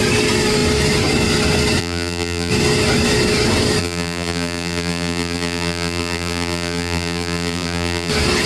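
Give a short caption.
A steady machine hum.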